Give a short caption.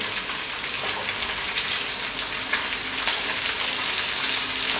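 Fresh anchovies shallow-frying in hot olive oil in a frying pan: a steady sizzle with fine crackling. A few light clicks come from forks turning the fish in the pan.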